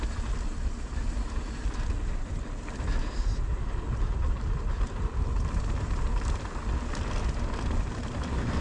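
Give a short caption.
Wind buffeting the action camera's microphone over the rumble of mountain bike tyres rolling on a dirt trail, with a few brief rattles from the bike.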